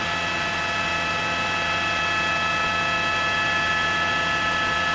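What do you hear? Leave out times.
Eurocopter AS350 B2 helicopter in flight: its Turbomeca Arriel turboshaft and gearbox give a steady whine of several high tones over a low hum.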